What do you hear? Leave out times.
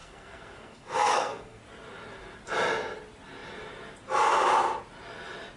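A man breathing hard through his mouth after holding bodybuilding poses.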